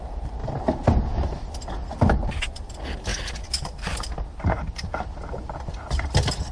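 Metal hand tools clinking and knocking as they are handled, with two sharp knocks about a second and two seconds in and lighter rattles later.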